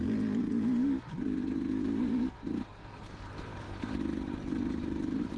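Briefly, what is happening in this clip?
Dirt bike engine under the rider's throttle on a trail, revving up and down with frequent brief throttle-offs as speed changes.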